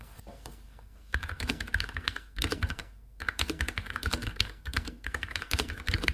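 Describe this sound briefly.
Typing on a hand-wired 65-key mechanical keyboard with Gateron Milky Yellow linear switches and plastic keycaps topped with glued-on wood: fast runs of key clacks in about four bursts, with short pauses between.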